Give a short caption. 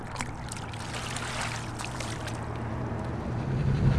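A fishing boat's outboard motor running under way, with water and wind noise.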